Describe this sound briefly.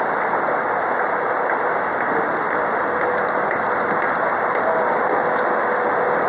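Tour boat under way on a river: a steady rush of water along the hull over the hum of its engine.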